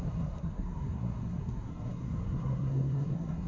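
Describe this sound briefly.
BMW saloon's engine and road noise heard inside the cabin while it is driven on track, the engine note climbing several times as it accelerates.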